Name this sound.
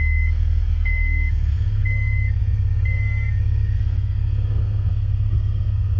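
car engine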